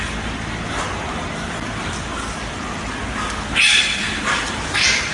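A dog barks twice in play, short high-pitched barks about three and a half seconds in and again about a second later, over a steady background hiss.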